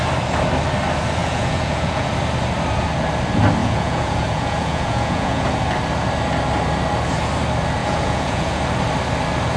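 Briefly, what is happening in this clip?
Liebherr R974B hydraulic excavator's diesel engine running steadily under load as it swings and digs, with dump trucks idling alongside.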